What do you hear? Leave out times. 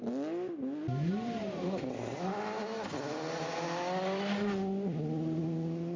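Rally car engines at full throttle on a gravel stage, revving up through the gears in quick rising sweeps and dropping back on each shift and lift-off. Several passes follow one another, the first from a Porsche 911 rally car's flat-six as it slides through a corner.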